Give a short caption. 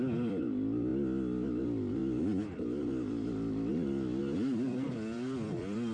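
Dirt bike engine running under way.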